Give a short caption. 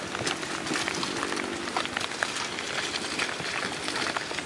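Rain pattering, with many sharp drop clicks.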